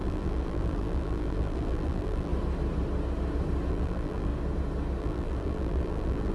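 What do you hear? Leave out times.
The rear-mounted Cummins ISL9 six-cylinder diesel of a 2006 Orion VII low-floor bus, running at a constant speed and heard from the passenger cabin as a steady low drone with an even hum that does not change.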